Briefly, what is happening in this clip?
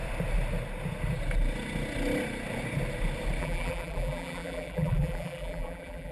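Dirt bike engine being ridden along a trail, its pitch rising and falling as the throttle opens and closes, with a few sharp knocks and wind on the microphone.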